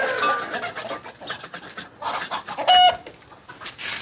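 Domestic chickens clucking, with one loud, short call about three seconds in.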